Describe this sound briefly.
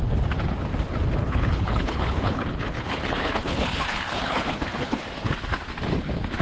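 Wind buffeting a downhill mountain bike's action camera, with the tyres rolling over leaf-covered dirt trail. Frequent short knocks and rattles as the bike takes bumps.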